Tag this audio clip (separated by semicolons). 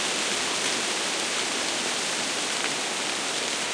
through; wind; aspens; leafy